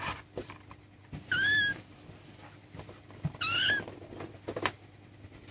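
A 23-day-old Maine coon kitten mewing: three short, high-pitched mews about two seconds apart, the last one dropping in pitch at its end. Faint small clicks and rustles come between the mews.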